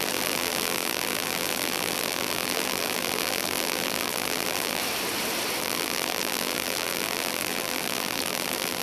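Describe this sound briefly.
Rain falling steadily on wet pavement and puddles, an even hiss with no breaks.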